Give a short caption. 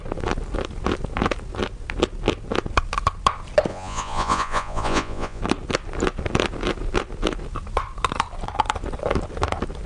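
Close-miked biting and chewing of chalk: dense crunching and crackling as pieces are bitten off a block and ground between the teeth.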